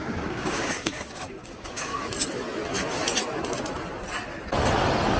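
Footsteps crunching on a pebble beach, the stones clicking and scraping together underfoot at an irregular pace. A louder rushing noise comes in about four and a half seconds in.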